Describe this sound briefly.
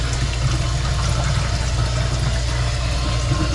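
Water from the sink draining down a newly installed white plastic 1¼-inch P-trap and tailpiece extension, a steady rush of running water heard from under the vanity. It is the first water through the new drain plumbing, run to test it for leaks.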